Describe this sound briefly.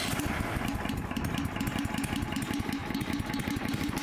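Kohler Command Pro 15 single-cylinder engine on a Wood-Mizer LT15 bandsaw mill starting on the key and running with a fast, even firing beat.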